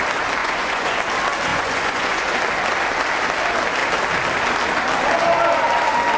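Spectators clapping and cheering in a steady din, with voices shouting over it.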